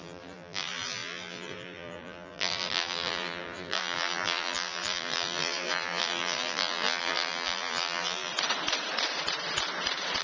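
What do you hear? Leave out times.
A crowd shouting and clapping: a loud, steady din of voices with rapid claps.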